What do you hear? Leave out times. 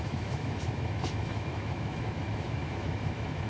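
Cummins ISL9 inline-six diesel engine of a 2011 NABI 40-foot transit bus running, heard from the rear seats inside the cabin as a steady low drone.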